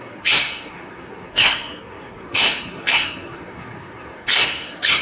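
Rose-ringed parakeet giving six short, sharp, shrill calls at irregular intervals, the last four in two quick pairs.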